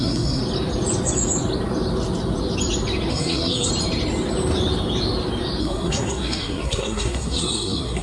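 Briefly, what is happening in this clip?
Small birds chirping and calling in many short, scattered notes, over a steady low rumble of background noise.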